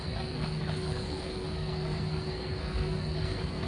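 Cabin noise of an Airbus A320-family airliner taxiing: the jet engines running at low taxi power as a steady hum with a steady mid-pitched tone, over a low rumble from the ground roll.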